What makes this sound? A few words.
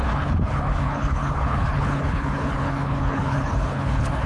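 traffic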